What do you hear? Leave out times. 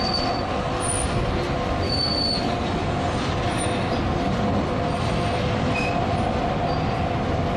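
Freight train of open wagons rolling slowly past, with a steady rumble of wheels on rail.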